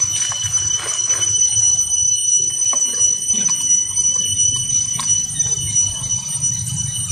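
Dry leaf litter rustling, with a handful of light clicks and snaps, as a baby macaque tugs at a thin stick on the forest floor. A steady high-pitched whine holds under it throughout.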